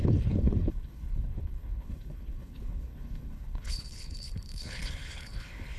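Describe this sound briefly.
Wind rumbling on the microphone on an open fishing boat, with water lapping at the hull.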